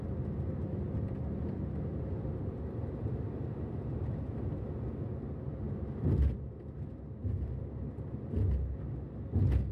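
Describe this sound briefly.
Steady road and engine noise heard inside a car cruising at highway speed.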